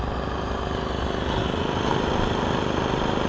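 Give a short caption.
Small Chinese-made model steam engine running fast on steam from a home-made, kerosene-gel-fired vertical boiler: a steady, rapid mechanical running sound with the hiss of exhaust steam, while its propeller churns the water in a tub.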